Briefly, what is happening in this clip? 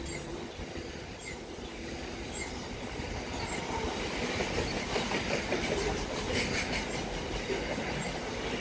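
Freight train wagons, louvred boxcars and container flats, rolling past on steel rails: a steady rumble of wheels on track, with clicks as the wheels cross the rail joints.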